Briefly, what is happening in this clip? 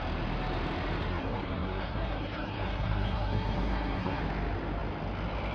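Diesel farm tractors running as a procession of them drives past one after another, the engine noise swelling as each comes near and easing off in between.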